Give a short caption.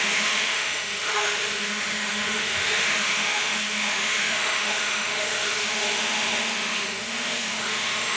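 Small quadcopter drone with brushless motors, a KS66 Inspire-style clone, in flight: its propellers make a steady buzzing whine of several close tones that waver slightly in pitch.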